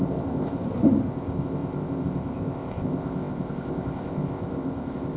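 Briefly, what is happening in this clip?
Cabin running noise of a JR West 271 series limited express train at speed.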